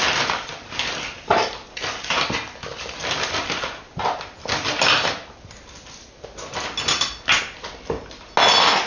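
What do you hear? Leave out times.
A clear plastic bag crinkling as small metal furniture fittings are picked up off a wooden floor and dropped into it, clinking against each other.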